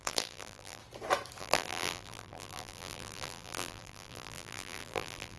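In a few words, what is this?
paper packaging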